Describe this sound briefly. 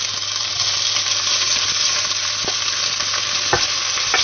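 Diced pork and bacon frying in a hot cast-iron Dutch oven.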